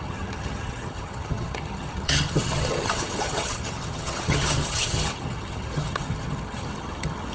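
Hand work on a flat electrical cable's plastic sheath: one sharp click about two seconds in, then short scraping, rustling sounds as the sheath is worked by hand.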